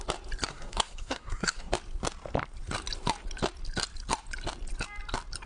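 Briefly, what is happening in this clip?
Snowy freezer frost crackling and crunching as a chunk is handled and squeezed in the hands, a rapid run of sharp crackles.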